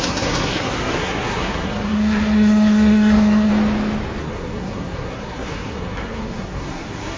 sonic sofa feedback, Muggenhof/Nürnberg
feedback sounds from the electrified sonic sofa installation
Nuremberg, Germany, 12 April 2011, 21:10